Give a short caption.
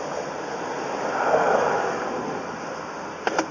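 Sewer inspection camera's push cable being pulled back out of the line, heard as three slow swells of rushing noise with a couple of pairs of sharp clicks.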